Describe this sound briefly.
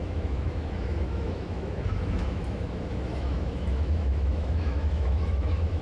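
Escalator running.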